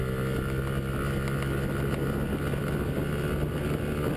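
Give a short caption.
Small off-road vehicle's engine running at steady throttle, its note creeping up in pitch.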